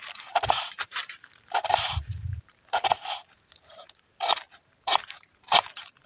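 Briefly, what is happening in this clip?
Kitchen knife dicing a peeled raw potato on a wooden cutting board: crunching cuts through the potato.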